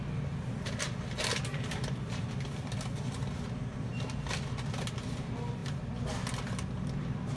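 Bags of coffee rustling and knocking against a store shelf as they are stocked by hand, a few short crinkles over a steady low hum.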